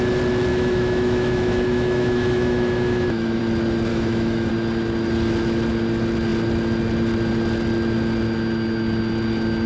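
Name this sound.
model airplane motor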